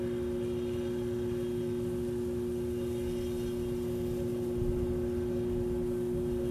Greentree Substation, St. Louis, Missouri, USA - Greentree Substation
Recording of electric substation at end of Greentree Park. Also hum of overhead power lines and passing planes.